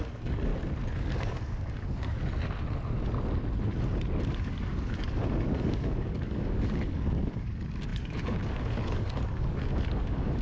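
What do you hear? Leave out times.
Wind rushing over a helmet- or bike-mounted GoPro microphone as a Commencal Meta HT hardtail mountain bike rolls down a rough dirt trail, its tyres crunching and the bike rattling and knocking over bumps.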